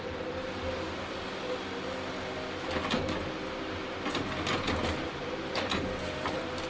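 Heavy diesel engine of a loaded Kenworth log truck running steadily, with a handful of sharp metallic clanks and rattles from about two and a half to six seconds in.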